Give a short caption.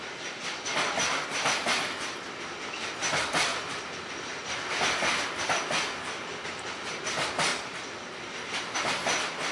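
Freight train hauled by two Siemens Vectron electric locomotives passing.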